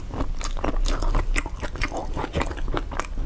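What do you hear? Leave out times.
Close-miked biting, chewing and crunching of whole marinated shrimp, a dense run of wet mouth sounds and small crackles as shell and flesh are bitten.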